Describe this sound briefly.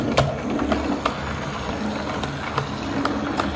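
OO gauge model locomotive and coaches running on the track: a faint, steady motor and wheel rumble with irregular clicks as the wheels pass over rail joints.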